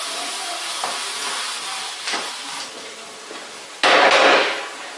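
Felt eraser rubbing across a whiteboard, a soft swishing hiss, then a sharp knock about four seconds in.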